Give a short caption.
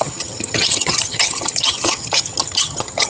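Close-miked chewing of a mouthful of rice, quail eggs and chicken: dense quick wet clicks throughout.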